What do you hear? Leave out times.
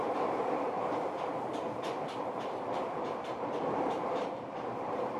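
Fukuoka City Subway 1000N series train heard from inside the car while running, wheels clicking over rail joints.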